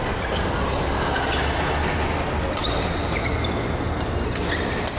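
Scattered sharp taps and knocks over a steady low hum.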